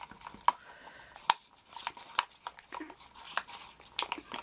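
Wooden stir stick scraping and knocking against the inside of a small plastic cup while pigmented resin is mixed: irregular clicks and short scrapes, with a sharper knock about one and a half seconds in.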